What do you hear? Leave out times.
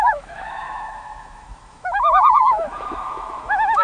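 Male lion roaring.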